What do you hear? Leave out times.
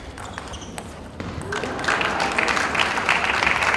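Spectators in an arena applauding after a won point.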